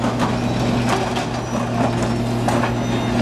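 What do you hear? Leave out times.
Plasser & Theurer track renewal machine at work: its diesel engine hums steadily under a constant irregular clatter of knocks and crunches as old sleepers are lifted out and new concrete sleepers and rails are laid into the ballast.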